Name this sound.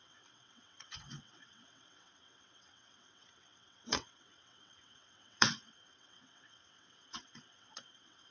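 circuit breaker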